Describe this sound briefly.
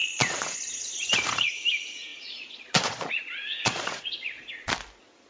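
A series of short dull taps, about twenty at irregular intervals, as a small metal pin-like tool is pressed into damp sand. Birds chirp in the background for two stretches.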